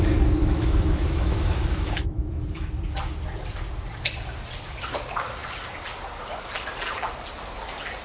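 A loud low rumble with a steady hum, cutting off suddenly about two seconds in, then water trickling in a drainage culvert with scattered drips.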